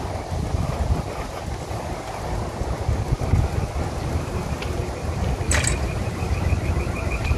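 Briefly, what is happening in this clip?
Wind buffeting the microphone outdoors: a low, uneven rumble with occasional swells.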